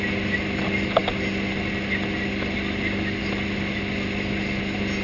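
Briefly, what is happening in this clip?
Inboard engine of a 2012 RZ2 wakesurf boat running at steady cruising speed, a constant hum over the rushing wash of its wake.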